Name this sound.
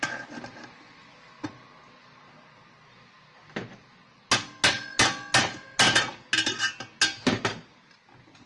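hammer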